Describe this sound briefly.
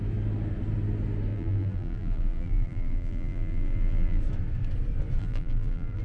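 John Deere 8R tractor running steadily under load, heard from inside the cab.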